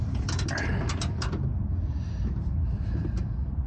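Ratchet wrench clicking in a quick run of sharp clicks about half a second to one and a half seconds in, with a few more near the end, as a bolt on a hood strut's upper mount is worked. A steady low rumble runs underneath.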